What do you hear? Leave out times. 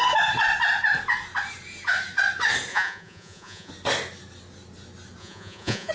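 A woman laughing.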